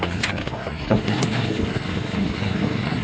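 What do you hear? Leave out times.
A car driving over rough ground, its engine running.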